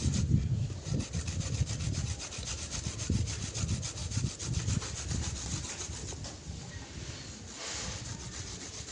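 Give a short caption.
Fresh turmeric root being grated by hand on a flat metal grater.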